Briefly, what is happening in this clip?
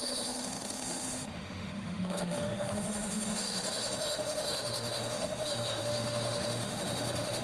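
Metal lathe running, its cutting tool turning down a steel axle shaft: a steady mechanical whine and hum.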